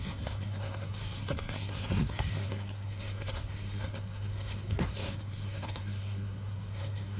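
A munchkin cat's paws scratching and tapping against a cardboard box and carpet as it rolls and paws at it: scattered soft scrapes and taps, with a sharper knock about four and a half seconds in.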